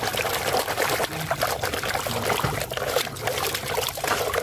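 Muddy water sloshing and splashing in a plastic basin as a plastic toy car is scrubbed with a brush and swished through it, with many quick small splashes throughout.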